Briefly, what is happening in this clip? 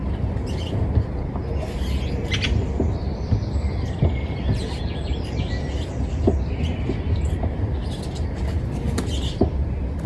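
Small birds chirping now and then over a steady low background rumble, with a few faint clicks.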